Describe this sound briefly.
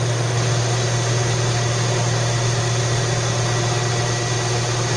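Steady industrial machinery running: a constant hiss over a low electric hum.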